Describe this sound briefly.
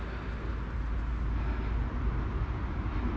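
Outdoor lakeside ambience: a steady hiss.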